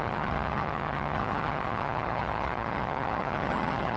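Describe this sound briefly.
Steady outdoor background rumble of distant traffic.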